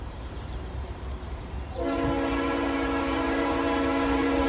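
Locomotive air horn sounding one long steady blast, a chord of several notes, starting about two seconds in over a low rumble.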